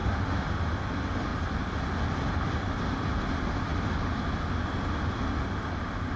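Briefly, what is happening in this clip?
Motorcycle engine running at a steady cruising pace, heard from on the bike, with wind rushing over the microphone.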